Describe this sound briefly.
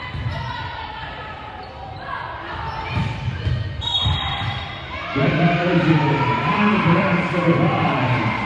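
Gymnasium sound during a volleyball game: players and spectators calling out and cheering.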